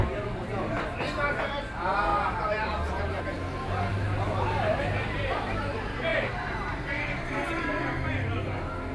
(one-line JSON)
{"title": "鼓山區惠安里, Kaohsiung City - soundwalk", "date": "2014-05-21 18:27:00", "description": "walking on the Road, Traffic Sound, Various shops voices\nSony PCM D50+ Soundman OKM II", "latitude": "22.62", "longitude": "120.27", "altitude": "7", "timezone": "Asia/Taipei"}